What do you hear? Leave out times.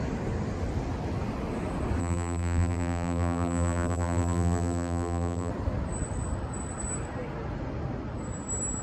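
Road traffic noise: a car passes close by.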